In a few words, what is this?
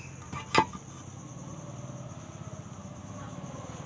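engine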